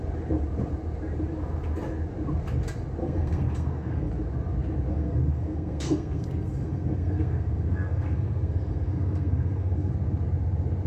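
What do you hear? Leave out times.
Irish Rail 22000 Class diesel railcar heard from inside the coach while pulling away: a steady low diesel drone with wheels rumbling on the rails, and a few sharp clicks and squeaks.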